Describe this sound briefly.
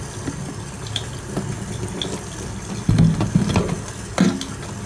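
Tap water running into a plastic tub as whole raw shrimp are washed by hand, with sharp knocks now and then from handling the shrimp in the tub.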